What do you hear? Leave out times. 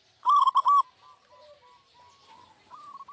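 Zebra dove (perkutut) singing.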